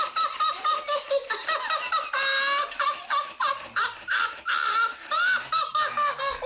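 TMX Tickle Me Elmo plush toy laughing in Elmo's high-pitched recorded voice: a rapid, unbroken run of giggles. A low hum joins under it about halfway through.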